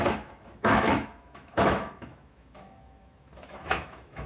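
Knocks and clunks of hands pressing a loose-fitting part into place on a portable diesel air heater's casing: several short knocks, the loudest about a second in, then a pause and two more near the end.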